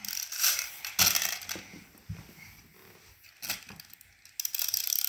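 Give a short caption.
Purple plastic wind-up bunny toy being wound, its clockwork giving rapid ratcheting clicks in several spurts.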